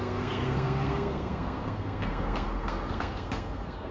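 Building-site background noise: a steady low engine-like rumble, joined about halfway through by light, evenly spaced knocks, about three a second.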